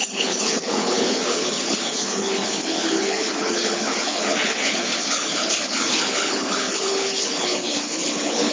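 Kitchen tap running steadily into a stainless-steel sink, with a few short clicks near the start.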